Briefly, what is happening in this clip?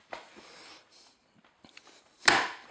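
Raw eggs breaking into a plastic bucket one after another.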